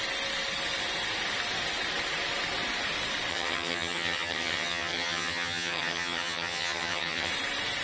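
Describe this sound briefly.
A sawmill running with a steady, unbroken machine noise that holds one level throughout.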